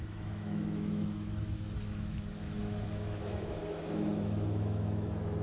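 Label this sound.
vehicle engine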